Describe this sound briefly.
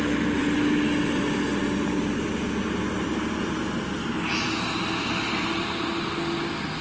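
Fire truck's diesel engine idling.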